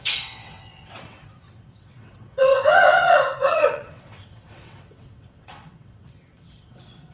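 A rooster crows once, about two and a half seconds in, the call lasting just over a second. A single sharp clink comes shortly before it, near the start.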